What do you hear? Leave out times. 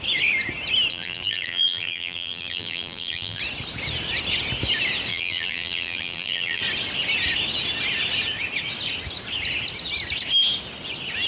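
Countryside birdsong: many small birds chirping and trilling at once over a steady, high-pitched insect hum, with a few quick rattling trills.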